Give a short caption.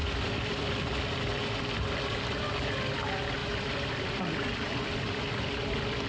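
Kingfish steaks shallow-frying in hot oil in a frying pan.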